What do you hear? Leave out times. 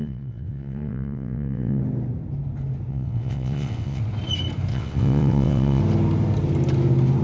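Off-road race buggy engines revving up and down as the cars climb over rough rocky ground.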